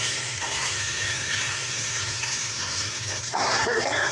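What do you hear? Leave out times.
Idli pieces sizzling as they fry in a non-stick kadai, turned with a wooden spatula.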